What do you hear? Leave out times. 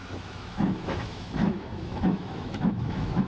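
Steam locomotive setting off with hiss.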